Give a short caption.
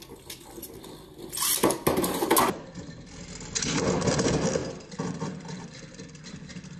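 Beyblade Burst spinning tops clattering against each other and the walls of a clear plastic stadium: rapid clicks and knocks.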